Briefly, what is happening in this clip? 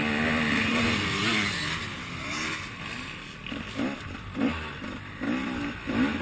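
Dirt bike engine heard from on the bike, revving up and falling back again and again as the rider works the throttle over the course.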